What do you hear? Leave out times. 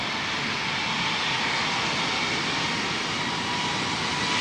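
Airbus A220-300's twin Pratt & Whitney PW1500G geared turbofans spooling up for a takeoff roll, growing steadily louder as the jet accelerates down the runway toward and past the listener.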